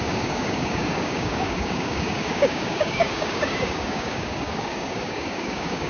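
Sea surf breaking and washing through the shallows: a steady rush of water. A few short, sharp sounds stand out around two and a half seconds in.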